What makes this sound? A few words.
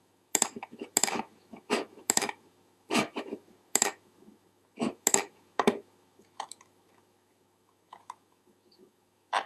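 computer keyboard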